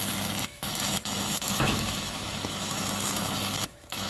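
Electric welding arc cutting through corrugated iron sheet: a steady crackling hiss over a low hum. It stops briefly twice, and there is one sharp crack about two seconds in.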